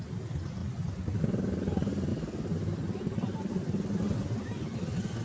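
Motorcycle engines idling, a steady low rumble.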